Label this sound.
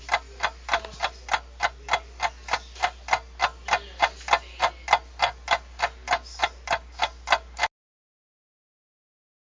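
clock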